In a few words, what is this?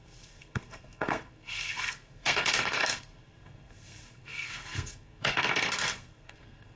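die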